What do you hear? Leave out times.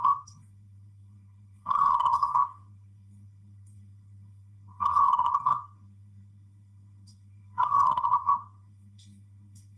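Zebra dove (perkutut) cooing loudly.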